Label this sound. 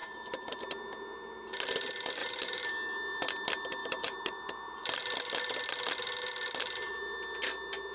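telephone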